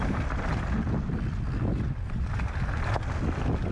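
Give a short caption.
Mountain bike descending a rough, rocky trail: continuous wind buffeting on the microphone over the rush of tyres, with frequent small knocks and rattles from the bike.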